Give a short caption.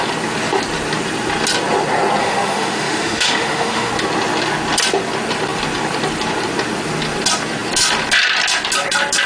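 Popcorn popping in an electric stirring popcorn popper under a clear dome.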